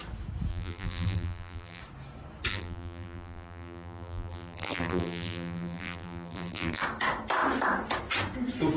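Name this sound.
snooker balls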